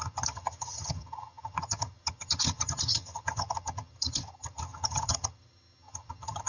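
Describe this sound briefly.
Typing on a computer keyboard: quick key clicks in irregular runs.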